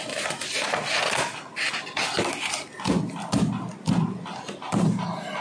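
Handling noise from a phone held close to the microphone: about seven irregular knocks and clicks, the later ones with a dull thump, as a hand moves against the phone.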